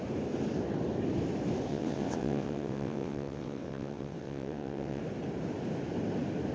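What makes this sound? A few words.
ocean surf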